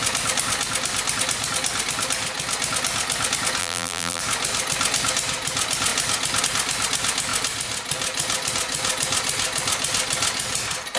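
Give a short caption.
A 5 hp Briggs & Stratton single-cylinder engine on a minibike.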